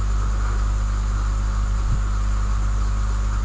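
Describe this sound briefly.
Steady low electrical hum with a constant hiss: the background noise of a computer recording microphone.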